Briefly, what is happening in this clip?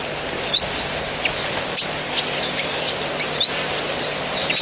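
Bush ambience at a waterhole.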